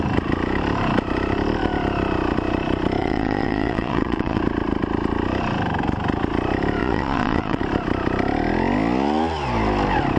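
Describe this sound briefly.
Trials motorcycle engine running at low revs as the bike is ridden through the section.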